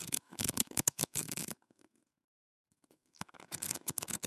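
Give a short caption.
Pages of a paper book riffled rapidly, a dense run of flicks and rustling, in two passes.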